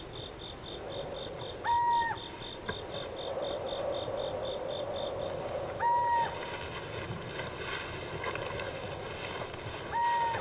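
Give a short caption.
Night insects, crickets, chirping steadily in a fast even pulse.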